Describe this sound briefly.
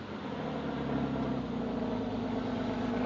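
Heavy 8x8 trial trucks' diesel engines running under load on a rough off-road course.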